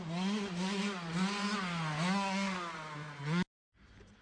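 KTM 65 dirt bike's 65cc two-stroke single-cylinder engine being ridden at high revs, its buzzing pitch rising and falling with the throttle. The sound cuts off abruptly about three and a half seconds in.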